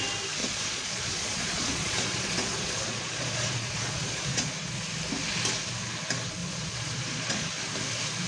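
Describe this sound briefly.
Potato, pointed gourd and pumpkin pieces with spice paste sizzling in hot oil in a metal kadai while they are stirred and sautéed with a metal spatula. The frying hiss is steady.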